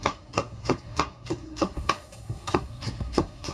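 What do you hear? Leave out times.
Chinese cleaver slicing ginger on a wooden chopping board.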